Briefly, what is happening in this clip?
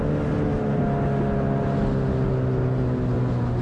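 A small motorboat's engine running steadily as the boat cruises.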